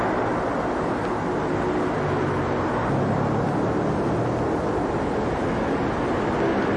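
Loud, steady motorcycle-like engine drone with a wavering pitch, from a recording made in the ground, which the recordists take for a motorcycle running in a tunnel underground.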